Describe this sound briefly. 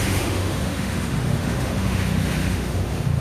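Steady low rumble of a running motor.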